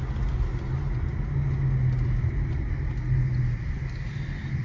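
Infiniti Q50 3.0t's twin-turbo V6 and tyre noise heard from inside the cabin as the car slows down: a steady low hum over a road rumble.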